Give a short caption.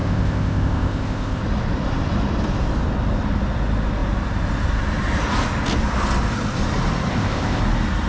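Mercedes Actros truck's diesel engine running steadily on the road, with a constant rumble of tyre and road noise. A few brief whooshes of passing traffic rise and fade over it.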